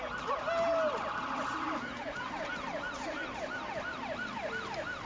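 Police car siren, first a fast warbling tone, then a rapid yelp rising and falling about three times a second.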